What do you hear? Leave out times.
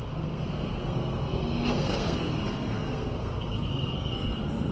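Steady rumble of a motorcycle engine and road noise heard from the rider's seat, riding among other motorcycles and cars in street traffic.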